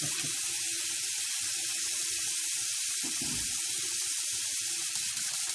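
Bathroom faucet running in a steady stream into the sink basin.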